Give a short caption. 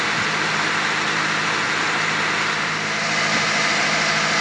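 Engine of a small passenger motor launch running steadily under way, with water rushing along the hull.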